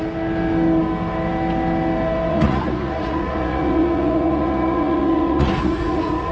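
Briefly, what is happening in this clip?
Concrete boom pump truck running at a steady high engine speed while pumping concrete.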